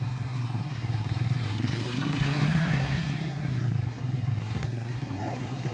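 Engines of heavy traffic on a steep dirt climb: a large truck's diesel engine working uphill, with motorcycle engines passing close by. The engine noise swells to a peak about two and a half seconds in and drops off sharply a second later.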